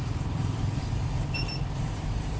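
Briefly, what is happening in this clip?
Steady low rumble of motor-vehicle traffic.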